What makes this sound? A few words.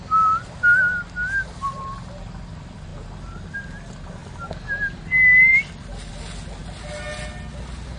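whistling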